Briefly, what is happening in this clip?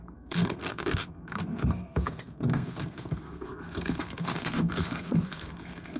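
Clear plastic wrap being torn and peeled off a cardboard retail box, crinkling and crackling, with scattered sharp taps and knocks as the box is handled.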